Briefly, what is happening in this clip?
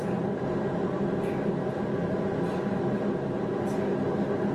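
A recording of two industrial fans played back as background white noise: a steady, dense whir with several constant hum tones, unchanging throughout. A few faint short ticks sit over it.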